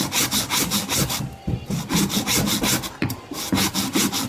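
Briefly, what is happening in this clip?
Hand saw cutting through a Titleist Pro V1 golf ball held in a clamp: rapid, even back-and-forth strokes.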